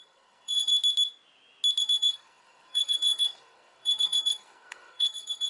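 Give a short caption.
Smartphone alarm ringing.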